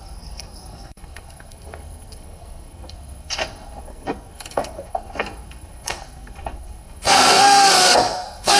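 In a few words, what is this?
air ratchet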